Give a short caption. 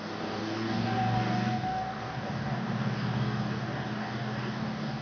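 Low steady hum of a running machine, with a faint steady high whine above it.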